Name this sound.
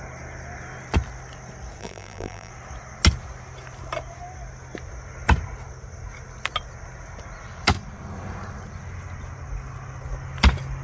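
knocking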